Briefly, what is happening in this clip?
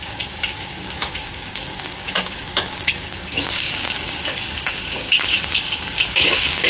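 Oil in a wok sizzling faintly.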